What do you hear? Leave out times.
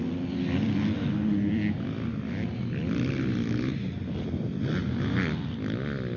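Motocross dirt bike engines racing round the track, revving up and down over and over, with several engines' rising and falling pitches overlapping.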